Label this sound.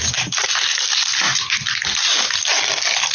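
card pack wrapper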